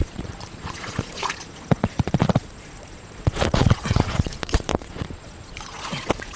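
Hands digging through wet mud and shallow water, with irregular squelches and sloshing splashes.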